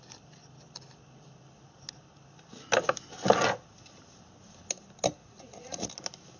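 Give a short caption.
Metal tools and parts being handled on a workbench.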